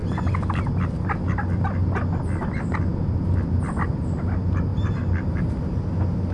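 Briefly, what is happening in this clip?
Mallard ducks quacking in a steady run of short calls, over a steady low hum.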